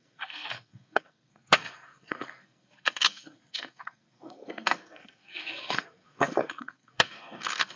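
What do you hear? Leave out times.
Bamboo poles being cut and broken.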